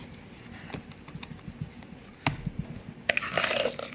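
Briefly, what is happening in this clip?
Spatula folding meringue into a thick yogurt batter in a glass bowl: soft wet scraping and squelching.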